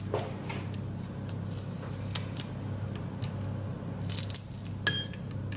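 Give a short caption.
Kitchenware being handled: ceramic bowls, a glass jar and a wooden cutting board give irregular clinks and knocks.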